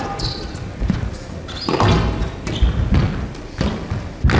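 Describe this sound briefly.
Squash rally: the ball is struck by rackets and hits the walls in sharp, irregularly spaced cracks, with short squeaks of court shoes on the floor.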